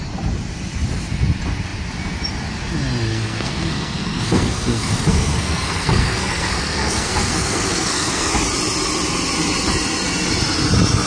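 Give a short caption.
Steam locomotive 46512, an LMS Ivatt Class 2MT 2-6-0, hissing steam over a low rumble.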